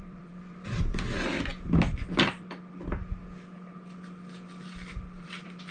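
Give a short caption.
Scattered knocks and clinks of a knife and spoon on a wooden cutting board, and cucumber halves dropped into a stainless steel bowl, as cucumbers are split and their seeds scraped out. A steady low hum runs underneath.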